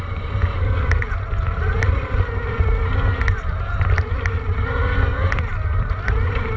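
Electric kids' dirt bike riding over a dirt track: the motor's whine rises and falls with the throttle over a heavy rumble of wind on the microphone, with scattered sharp clicks.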